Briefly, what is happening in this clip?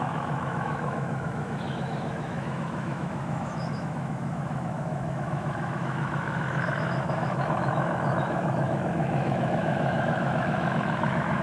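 Two English Electric Class 37 diesel locomotives working hard on a steep climb, their V12 engines giving a steady deep rumble that grows louder as they approach.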